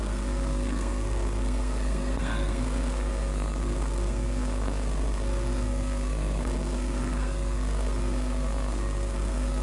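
Low, steady electrical mains hum, with one faint click about two and a half seconds in.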